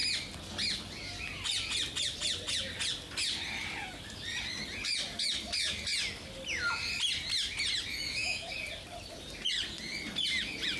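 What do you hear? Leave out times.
Indian ringneck parakeet squawking and chattering in quick runs of short, shrill calls, with brief lulls between the runs.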